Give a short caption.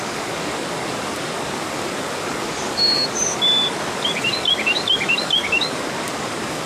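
Steady rush of river water pouring over a dam's weir and through the rapids below.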